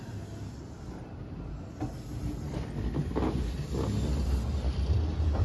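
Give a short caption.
Hanshin Railway 8000-series electric train pulling out and gathering speed, its running rumble growing steadily louder.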